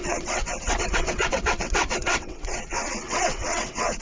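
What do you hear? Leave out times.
A cloth rubbed briskly back and forth over the speaker grille of a Roberts RIC1 radio.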